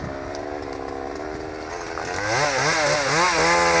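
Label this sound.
chainsaw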